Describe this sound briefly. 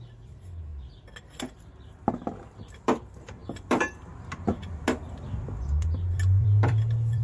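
Bottle jack in a homemade ball joint press frame being pumped against a ball joint: irregular metallic clinks and taps from the jack handle and steel frame.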